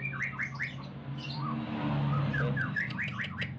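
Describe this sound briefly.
Javan banded pitta nestlings squawking and chirping as they beg for food while being hand-fed.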